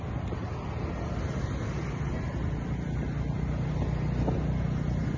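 Motorbike engine running steadily while riding, heard from on the bike, with wind buffeting the microphone. The engine hum gets a little louder in the second half.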